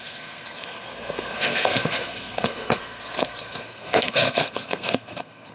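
Handling noise from a phone held in the hand: fingers rubbing and tapping on it close to its microphone, with a string of sharp clicks and knocks, the loudest about four seconds in.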